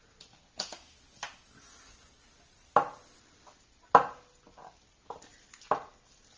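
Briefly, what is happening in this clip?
Hands mixing and kneading bagel dough in a ceramic bowl: soft squishing, with about five sharp knocks against the bowl, several leaving a brief ring from the bowl.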